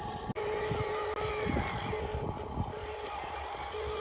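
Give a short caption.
Radio-controlled dump truck.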